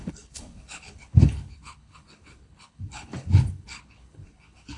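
Thumps and rubbing of a toddler climbing carpeted stairs on hands and knees, with two heavy thumps, one about one and a half seconds in and another about three and a half seconds in.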